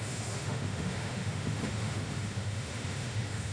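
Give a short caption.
Long train of railway fuel tank wagons rolling past on a curve: steady rumble and clatter of wheels on rail.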